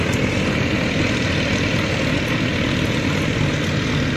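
Steady low drone of a river boat's diesel engine carried across the water, with no change in speed.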